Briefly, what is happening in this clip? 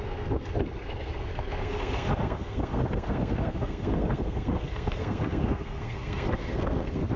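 Wind buffeting the microphone of a camera on a gravel bike riding off-road on 700x38c tyres, with constant rattling and knocking as the bike jolts over rough ground.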